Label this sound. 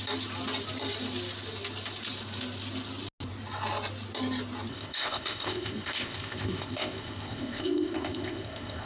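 frying onions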